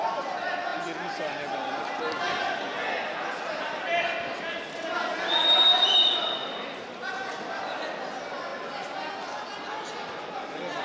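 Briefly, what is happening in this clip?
Arena crowd talking and shouting throughout, with three short blasts of a referee's whistle.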